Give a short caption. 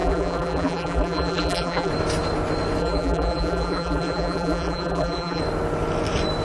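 Heard from inside a city bus.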